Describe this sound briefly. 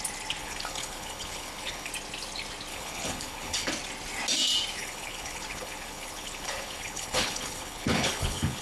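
Aquarium water trickling and dripping steadily at the surface.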